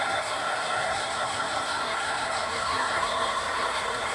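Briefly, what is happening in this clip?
Model diesel locomotives running on a model railroad layout: a steady mechanical hum.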